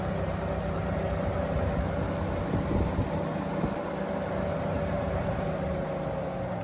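Pickup truck's engine idling with its electric radiator cooling fans running, a steady whooshing drone. The fans have switched on while the engine is still cold, a fault the owner blames on a melted battery terminal. The sound falls away sharply near the end.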